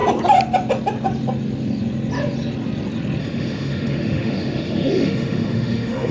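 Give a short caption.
Pigeons cooing on and on while Aseel chickens cluck.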